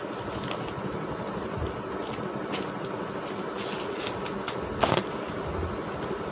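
Fabric and plastic packaging rustling in short crackly bursts as a garment is handled and folded, the loudest a little past four and a half seconds in, over a steady background hum.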